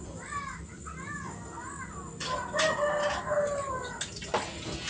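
A rooster crowing once, a long call of nearly two seconds about halfway through, after a run of short rising-and-falling calls. A single sharp click follows near the end.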